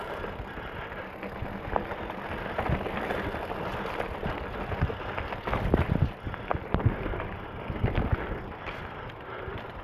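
Specialized Stumpjumper mountain bike being ridden over a dirt trail: steady tyre and riding noise with frequent clicks and knocks as the bike rattles over bumps, loudest about five and a half to six and a half seconds in.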